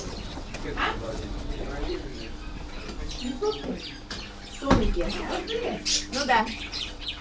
inside the zoomarket: local russians talk, mice and birds
Tallinn, Estonia